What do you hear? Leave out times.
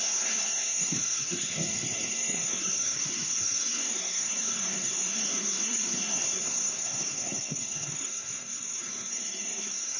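Blade SR radio-controlled helicopter hovering low: a steady high-pitched whine from its motor and rotors.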